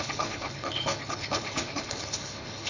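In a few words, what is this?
scratch-off ticket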